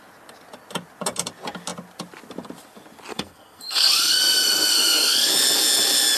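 Light clicks and rattles of screws and the speaker being handled, then a power drill driving a speaker mounting screw into the door's sheet metal. The drill runs with a steady whine for about two and a half seconds, steps up a little in pitch partway through, and cuts off suddenly.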